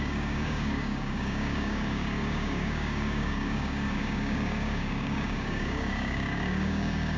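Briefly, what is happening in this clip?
ATV engine running while riding off-road.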